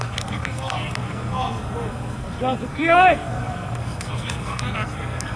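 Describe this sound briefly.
Voices of players calling on an outdoor cricket field.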